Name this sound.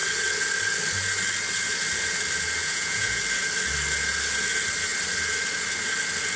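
blender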